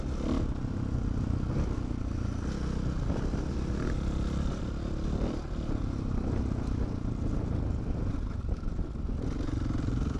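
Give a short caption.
KTM 500 EXC-F single-cylinder four-stroke dirt bike engine running under way on a trail, rising and falling with the throttle.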